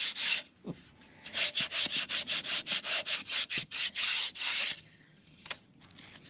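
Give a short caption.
Sandpaper on a hand sanding block rubbed over hardened masonry filler on a concrete fence post in quick back-and-forth strokes, shaping and blending the repair.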